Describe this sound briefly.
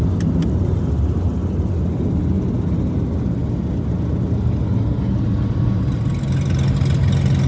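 Vintage MCI bus's diesel engine running steadily with a low drone.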